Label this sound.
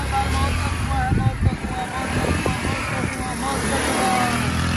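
motorcycle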